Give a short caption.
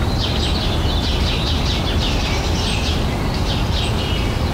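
Outdoor summer ambience: small birds chirping on and off throughout.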